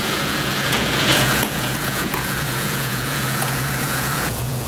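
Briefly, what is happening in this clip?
Steady low machine hum of kitchen equipment.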